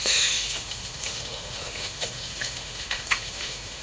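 Sukiyaki hot pot simmering in a pan on a portable gas burner: faint bubbling with small scattered pops and a brief hiss near the start.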